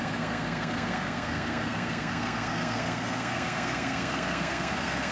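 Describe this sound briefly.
Heavy diesel engines of large farm machinery running steadily at close range.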